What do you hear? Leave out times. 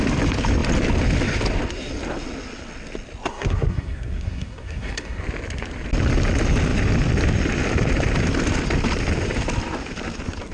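Wind buffeting a helmet- or chest-mounted action camera's microphone as a Santa Cruz Nomad full-suspension mountain bike rolls fast down dirt singletrack, with tyre crunch and scattered knocks and rattles from the bike over rough ground.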